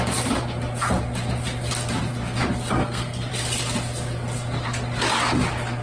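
Off-screen knocks and bumps of someone rummaging through kitchen cupboards for a boxed food item, with one sharp knock about three seconds in and a rustle near the end, over a steady low hum.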